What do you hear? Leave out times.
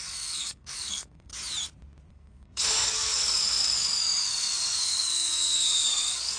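Cordless drill boring holes into a wooden block, run in short trigger bursts that wind down in pitch.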